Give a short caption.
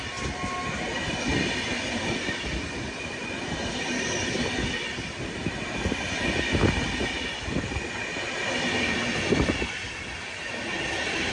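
PKP Intercity passenger coaches rolling slowly past along a platform: irregular knocks and clatter from the wheels on the track, with a steady high whine throughout.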